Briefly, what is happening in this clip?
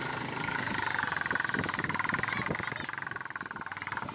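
Motorcycle engine running as the bike rides over a rough dirt track, its pitch drifting up and down with the throttle, over loud rumbling noise from wind and the bumpy road.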